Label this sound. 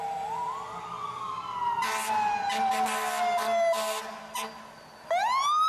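siren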